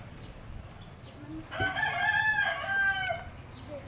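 A rooster crowing once, one drawn-out crow of about a second and a half in the middle, over a low hum of street traffic.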